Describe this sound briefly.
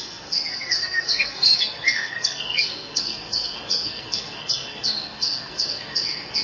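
Outdoor nature ambience of birds.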